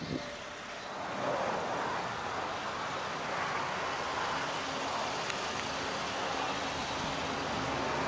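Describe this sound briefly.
A 2004 Mazda RX-8's 1.3-litre Renesis twin-rotor engine idling steadily.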